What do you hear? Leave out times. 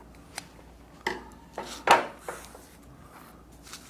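Shears cutting the corners of a bag-stiffener template: scattered faint snips.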